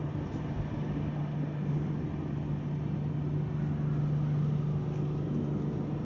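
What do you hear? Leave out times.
A steady mechanical hum: one low droning tone held unchanging under a noisy hiss.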